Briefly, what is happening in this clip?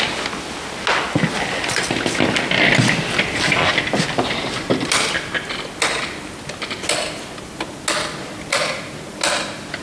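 Wall light switches flicked off one at a time.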